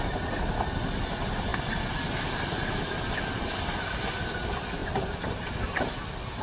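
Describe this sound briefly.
CH-47 Chinook tandem-rotor helicopter running on the ground with steady rotor chop.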